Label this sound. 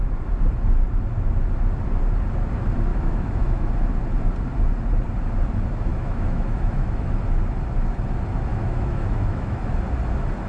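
car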